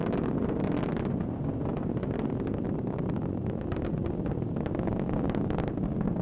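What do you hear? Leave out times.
Delta IV rocket climbing under its RS-68 main engine and strap-on solid rocket motors: a steady deep rumble with irregular crackling through it.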